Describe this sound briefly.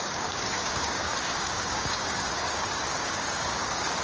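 Heavy rain falling steadily, an even hiss with no thunder or other events standing out.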